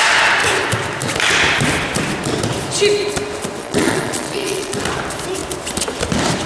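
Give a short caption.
Quick barefoot steps, stamps and thuds on tatami mats from karate footwork drills.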